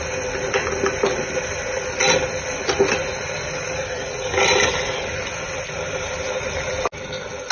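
Steel ladle clinking and scraping against the sides of an aluminium pressure cooker as cubed potatoes are stirred into frying masala. The knocks come at irregular intervals, and the loudest is near the end, over a steady low hiss.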